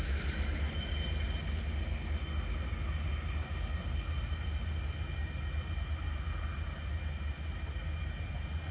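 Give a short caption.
Empty ore wagons of a freight train rolling past, a steady low rumble with high wheel squeals held over it.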